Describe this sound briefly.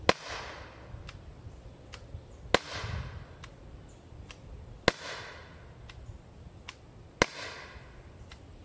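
Umarex TR50 .50-calibre CO2 revolver firing Devastator rounds.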